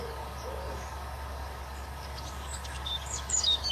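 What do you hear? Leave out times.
Birds calling and chirping.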